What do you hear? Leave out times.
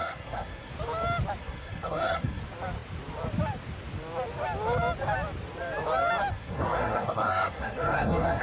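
A flock of Canada geese honking as they circle and come in to land over decoys.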